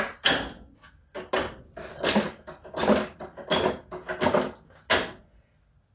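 Manual transmission being shifted on its jack into line with the engine: a run of irregular metal-and-wood knocks and clunks, about two a second, with a short lull near the end.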